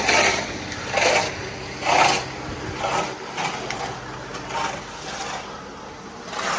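Footsteps scuffing on gritty concrete and then on wooden planks, about one step a second, over a faint steady low hum.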